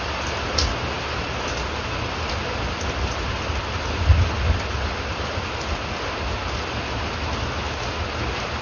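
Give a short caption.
Steady rain falling, an even hiss.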